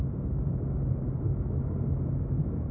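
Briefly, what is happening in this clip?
BMW E46 M3's inline-six, breathing through a Supersprint exhaust, running at a steady part-throttle cruise. Its exhaust drone holds an even pitch for most of the stretch, with only brief changes in note now and then.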